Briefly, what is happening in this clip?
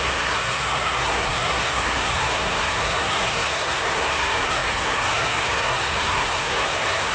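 Handheld hair dryer blowing steadily: a constant, even rush of air.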